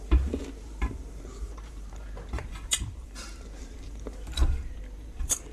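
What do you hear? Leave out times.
Close-up chewing and biting of spicy duck masala and rice eaten by hand.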